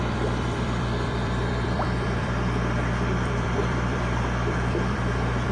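Steady low hum of aquarium equipment, with a faint wash of water bubbling in the tank.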